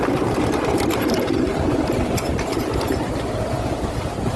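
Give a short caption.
Motorcycle engine running steadily while riding, with a few short knocks from the bumpy dirt track.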